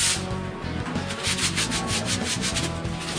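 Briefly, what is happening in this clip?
Hand sanding block scrubbing back and forth along a wooden strip in long, loud strokes with a few brief pauses.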